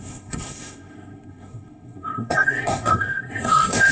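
A man whistling a short tune of separate notes, starting about halfway in, with a few light clicks from handling the scratchcard.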